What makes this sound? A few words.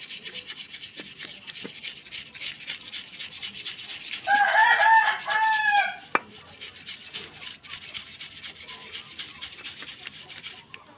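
wire brush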